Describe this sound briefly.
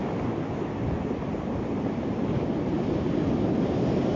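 Heavy surf breaking and washing up a stony cobble beach.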